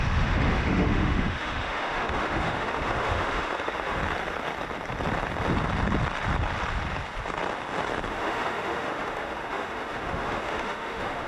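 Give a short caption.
Heavy rain falling steadily.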